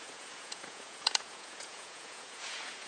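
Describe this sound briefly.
A few sharp clicks and crackles from twigs being fed into, and burning in, a small wood-gas camp stove, with soft rustles in between. Crickets chirr steadily in a high, evenly pulsing trill throughout.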